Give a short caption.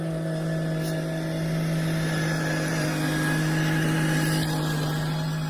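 Stand-on mini track loader's engine running steadily, a loud constant drone that holds one pitch.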